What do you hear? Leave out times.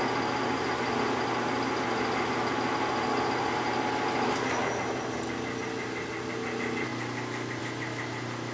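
Metal lathe running with a steady mechanical hum and a repeating beat from its drive.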